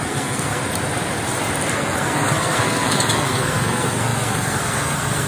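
Steady low rumble of a motor vehicle engine, growing a little louder about two seconds in.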